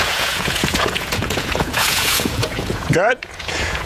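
Event horse splashing up out of a cross-country water jump, then its hoofbeats on dirt as it gallops away. A short shout from a person comes a little after three seconds.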